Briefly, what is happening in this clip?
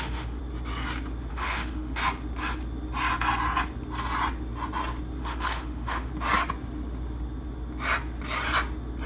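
Marker pen tip rubbing across a board as words are hand-lettered: faint, short scratchy strokes, one per letter stroke, with brief pauses between them, over a faint steady low hum.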